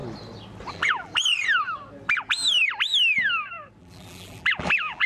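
Hand-blown duck call sounding a wild duck's spring call. It gives two runs of whistles that each shoot up in pitch and fall away, with a short gap between the runs.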